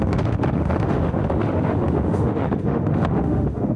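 Strong wind buffeting the phone's microphone: a loud, steady low rumble with irregular crackling gusts.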